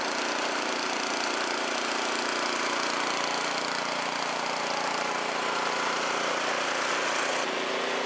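Troy-Bilt Storm 2620 snowblower's single-cylinder four-stroke engine running steadily, with the headlight and heated handgrips drawing power.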